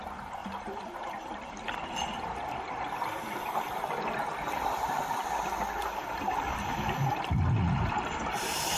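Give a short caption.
Scuba diver's regulator heard underwater.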